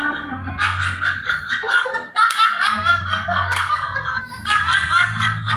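Several women laughing together at a dining table, in repeated bouts of giggling and chuckling.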